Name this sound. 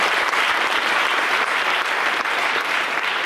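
audience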